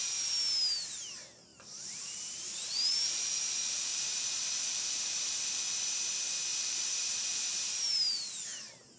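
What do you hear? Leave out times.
Dentist's high-speed drill whining at a steady high pitch.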